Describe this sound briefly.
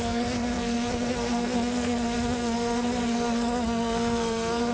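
3DR Solo quadcopter's motors and propellers running with a steady, loud hum and rushing prop-wash noise, heard from a GoPro mounted on the drone.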